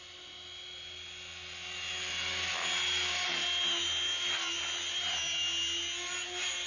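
Electric 500-size RC helicopter (Compass Atom 500) in flight: a steady whine from the motor and drive, with the rotor noise beneath it. It gets louder about two and a half seconds in, and the pitch of the whine wavers as the power changes.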